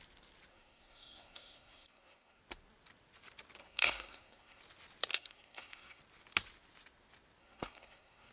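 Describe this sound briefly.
Dry dead spruce branches being snapped off by hand.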